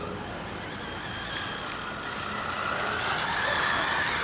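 13.5T brushless electric motor of an RC10 Gold Tub 1/10 buggy whining under throttle, rising slowly in pitch and growing louder as the buggy nears.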